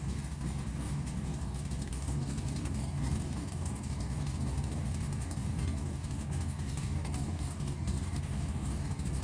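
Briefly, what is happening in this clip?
Pontiac Ventura II's engine idling with a steady, deep exhaust rumble as the car creeps past at walking pace.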